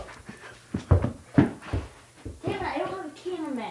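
A soccer ball is kicked and bounces on a carpeted floor: a thud at the start and several more a second or two in. Near the end comes a drawn-out wordless vocal sound that falls in pitch.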